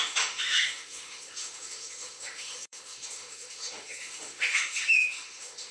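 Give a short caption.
Javan myna (jalak kebo) singing in bouts of fast repeated chattering notes mixed with whistled tones.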